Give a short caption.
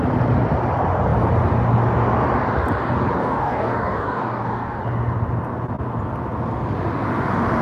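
Road traffic ambience: a steady rush of vehicles passing on a nearby road, swelling and fading a couple of times.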